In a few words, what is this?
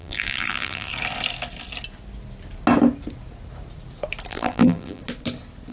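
pouring liquid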